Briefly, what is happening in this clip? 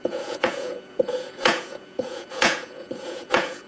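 Kitchen knife chopping a carrot on a cutting board.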